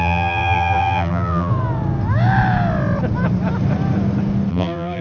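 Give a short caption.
A classic car engine runs with a steady low rumble under a loud, high, drawn-out vocal call.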